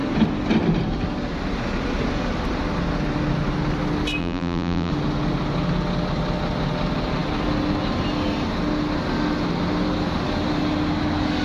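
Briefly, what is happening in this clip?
Hyundai crawler excavator's diesel engine running steadily as it digs, its tone shifting as the work goes on.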